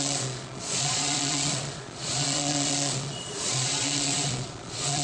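Large-format flex printer's print-head carriage sweeping back and forth across the sheet: a steady motor whine with a hiss on each pass, five passes with brief dips where the carriage reverses, about every second and a half. The sound cuts off suddenly at the end.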